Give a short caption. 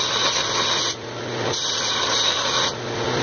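Belt grinder running with a forged steel hammer head pressed against the belt, a steady grinding hiss over the motor hum that swells and dips as the faces and sides are ground clean.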